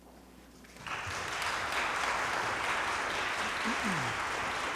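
Audience applauding, breaking out about a second in after a moment of near silence and then holding steady.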